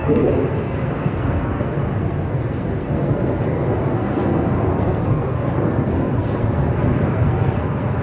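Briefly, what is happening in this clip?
Freight cars, covered hoppers and tank cars, rolling slowly past at close range: a steady rumble of steel wheels on the rails with a few sharp clanks.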